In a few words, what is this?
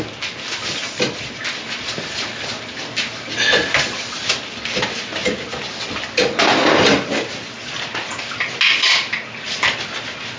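clatter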